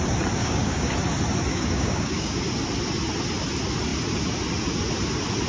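Steady rushing of a fast mountain river, an even wash of water noise.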